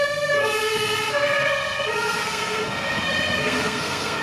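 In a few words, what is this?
emergency siren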